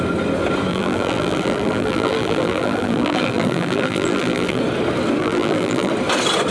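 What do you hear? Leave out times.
Trieste–Opicina tram cars running close past on curved track: steel wheels rumbling and squealing on the rails.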